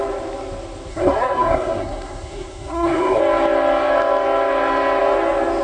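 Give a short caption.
Leslie RS-5T-RRO five-chime locomotive air horn sounding a steady chord.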